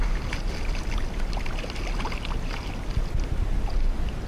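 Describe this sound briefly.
Shallow water sloshing and splashing close by, with many small splashes, over a steady low wind rumble on the microphone.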